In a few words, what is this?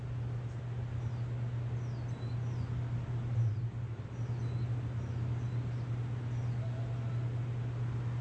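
birds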